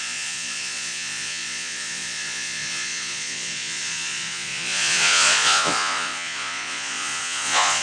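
Battery-powered TrackMaster toy train motors whirring steadily as the engines run on plastic track. About four and a half seconds in, a louder swell of noise rises and dies away.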